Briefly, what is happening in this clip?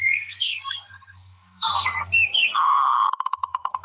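Zebra doves calling: three loud bursts of rapid staccato cooing notes, the last the longest and trailing off in a quick pulsing rattle, with higher chirping notes in between.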